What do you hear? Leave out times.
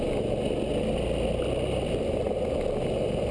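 Suzuki V-Strom 650's V-twin engine running on the move.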